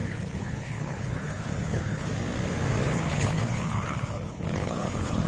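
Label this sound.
dirt bike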